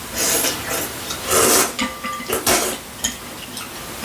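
Mugwort kalguksu noodles being slurped, three short slurps in the first three seconds, with light clinks of chopsticks and spoons against glass bowls.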